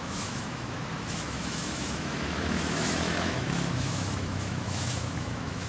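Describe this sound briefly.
Broom sweeping dry leaves across pavement.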